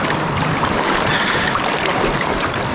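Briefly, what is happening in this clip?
Steady rush of a river's flowing water around a wading angler, with scattered light clicks and brief splashes as a hooked fish is brought to a landing net.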